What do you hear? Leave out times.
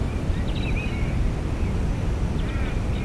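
Wind rumbling on the microphone, with birds chirping in short calls on and off.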